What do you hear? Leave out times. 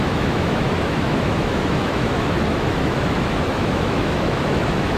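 Waterfall whitewater pouring over rock ledges: a steady, unbroken rush of falling water, heaviest in its low, full rumble.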